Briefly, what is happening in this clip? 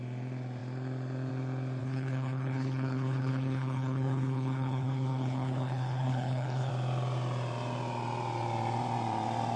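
Diesel Dodge Ram pickup's engine running at full throttle under load as it drags a pulling sled.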